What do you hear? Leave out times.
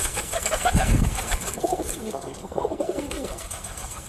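Feral pigeons cooing in wavering calls, after a couple of sharp wing flurries as the birds leave a hand.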